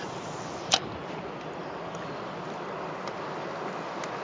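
Steady rush of a shallow creek flowing over rocks, with one sharp click about a second in.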